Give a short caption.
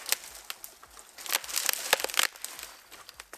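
A partly sawn tree trunk splintering and cracking at its hinge as it is pulled over by a rope, in two runs of sharp cracks.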